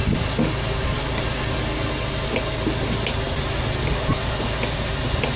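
A kitchen knife cutting calamansi on a bamboo cutting board: a few scattered short taps and knocks of the blade and fruit on the wood, over a steady low hum.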